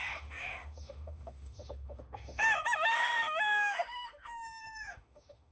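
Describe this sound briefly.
Roosters crowing again and again, several calls overlapping at different pitches.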